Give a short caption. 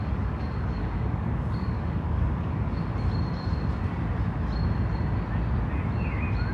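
Steady low rumble of distant city traffic with birds calling over it.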